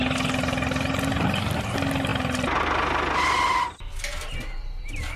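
Small motor running with a rapid chattering buzz and a steady hum, stopping abruptly about two-thirds of the way through, after which only quieter rattling and small mechanical noises remain.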